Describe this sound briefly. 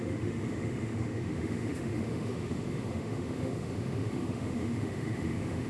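Hotpoint Ultima S-line tumble dryer running steadily on its turbo dry cycle: the motor, fan and turning drum make a constant drone with a faint high whine over it as the clothes tumble.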